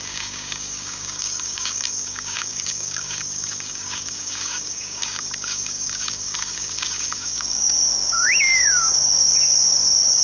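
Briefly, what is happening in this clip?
Night insect chorus: a steady high-pitched chirring.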